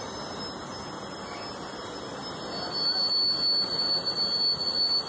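Passenger train running away along the platform with a steady rushing rumble. About halfway through, a high steady whine rises over it for about two seconds.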